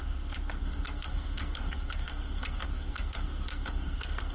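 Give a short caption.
Keys typed on a computer keyboard, a quick irregular patter of clicks, over a steady low hum.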